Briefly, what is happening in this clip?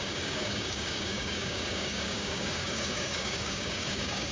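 Freight train of tank cars rolling past close by: a steady rumble and clatter of steel wheels on the rail, with a continuous high wheel squeal over it.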